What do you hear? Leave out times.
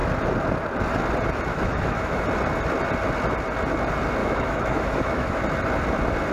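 A vehicle driving steadily along a road, its engine and road noise close to the mounted camera, with a steady hum running through it.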